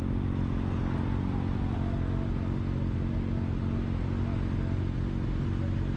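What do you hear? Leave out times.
Kawasaki Ninja ZX-10R sport bike's inline-four engine idling steadily, its pitch holding even throughout.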